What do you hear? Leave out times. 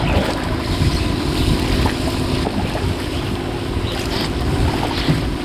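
Water sloshing and splashing around a small wooden rowing boat as it is rowed with a bamboo oar, under a steady noisy wash.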